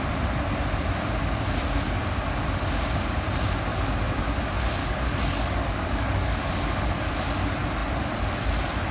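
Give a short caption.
Small rock waterfall cascading in steps into a pond: a steady rush of falling and splashing water.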